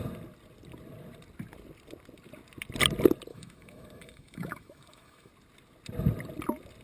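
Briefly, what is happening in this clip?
Water gurgling and sloshing close to the microphone.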